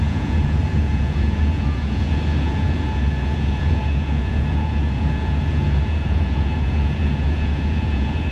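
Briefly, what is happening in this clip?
Steady rolling noise of a double-deck regional train at high speed, heard from inside the coach. The low rumble of wheels on rail runs unbroken, with a few steady whining tones above it.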